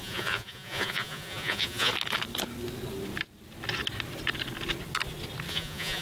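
Irregular clicks and taps of a screwdriver and metal dibble spikes against the plastic rim of a wheel dibbler as the spikes are screwed on, with a short break about three seconds in.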